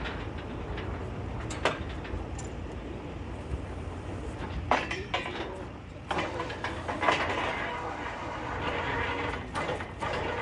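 Truck-mounted borewell drilling rig running steadily with a low rumble, with several sharp knocks from the work at the drill pipe.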